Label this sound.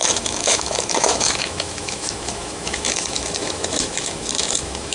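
foil wrapper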